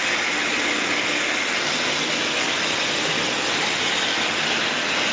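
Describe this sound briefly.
Oxygen generator plant's machinery running: the air compressor and refrigerated air dryer give a steady hum with a hiss over it.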